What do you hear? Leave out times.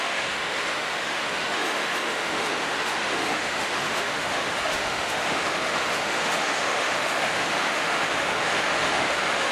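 Model trains running on the layout's track.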